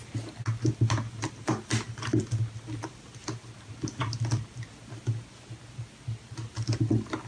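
Redi Cube being turned quickly by hand: rapid, irregular plastic clicks as its corners are twisted, coming in quick runs.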